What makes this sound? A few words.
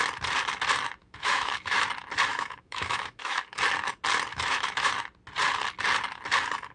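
rattling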